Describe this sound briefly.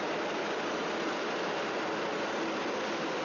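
New York City Subway R188 train pulling into an underground station: a loud, steady rumble of wheels on rail.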